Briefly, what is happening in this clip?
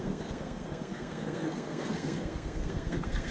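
A motor running steadily at idle, a low even hum with a fast, fine ticking in it.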